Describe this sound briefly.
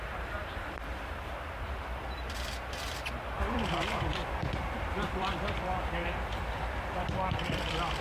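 Football training ground.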